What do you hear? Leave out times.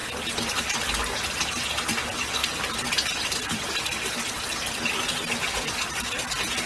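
Water running and trickling into a pool in a steady splashing hiss.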